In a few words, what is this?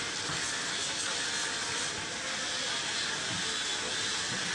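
hiss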